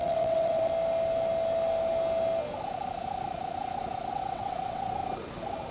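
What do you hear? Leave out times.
A single sustained tone that wavers and pulses around one pitch.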